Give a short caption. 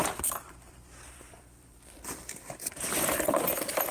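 A black nylon backpack being handled and shifted in a cardboard box: fabric rustling with small metal clinks and clicks, in several irregular bursts.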